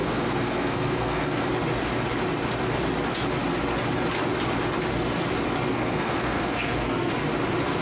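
Bean sprouts sizzling in a hot skillet, a steady frying noise with a few short sharp crackles scattered through it.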